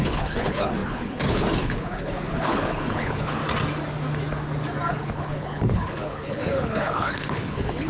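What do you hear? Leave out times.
Indistinct voices with scattered knocks and clunks and a steady low hum.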